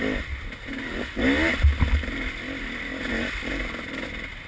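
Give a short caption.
Off-road dirt bike engine revving up and down over and over while ridden hard over rough ground, with sharp knocks now and then.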